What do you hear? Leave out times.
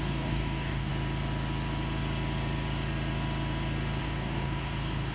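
Engine of a 15 kVA single-phase standby generator set running steadily as a continuous low hum. It is carrying the load during a simulated mains power outage.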